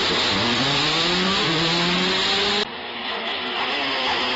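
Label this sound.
rally car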